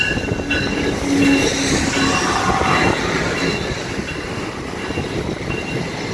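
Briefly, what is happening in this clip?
AMT bilevel commuter train pulling into the station.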